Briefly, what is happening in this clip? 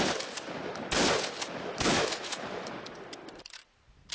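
Short-barrelled 12-gauge Remington 870 Express Magnum pump shotgun fired in quick strings of shots, four strings with pauses between, the pump action worked between shots. The reports come close together within each string, and each string trails off in echo.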